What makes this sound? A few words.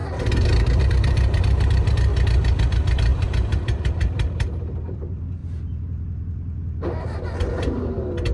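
tractor engine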